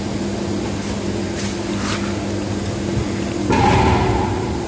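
Steady hum of running machinery with two low steady tones. About three and a half seconds in, a sudden loud metallic knock rings briefly and fades over about a second.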